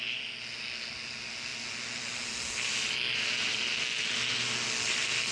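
Pressure washer jet spraying a concrete walkway: a steady hiss of water striking the slab, a little louder from about three seconds in.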